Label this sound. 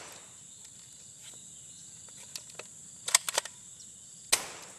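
toy gun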